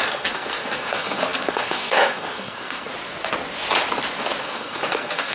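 A cat's paws and claws clicking on a wooden parquet floor in quick, irregular steps as it chases. One much louder thump comes about two seconds in.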